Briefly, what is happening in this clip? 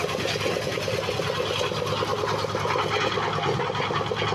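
Engine-driven corn sheller running steadily as maize cobs are fed in and shelled, its small motor giving an even drone.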